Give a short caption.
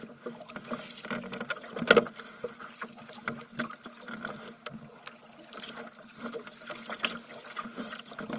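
Water splashing and sloshing around a kayak as it is paddled through choppy water, with frequent small, irregular splashes.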